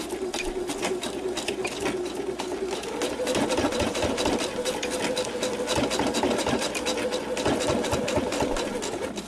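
Electric sewing machine running steadily, stitching a seam through thick, foam-padded fabric layers, with the rapid ticking of the needle over the motor hum. It starts at once, speeds up about two and a half seconds in, and stops just before the end.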